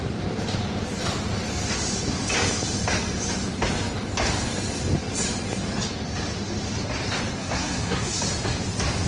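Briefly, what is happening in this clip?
Freight train of hopper and gondola wagons rolling past, the wheels clacking steadily over the rail joints.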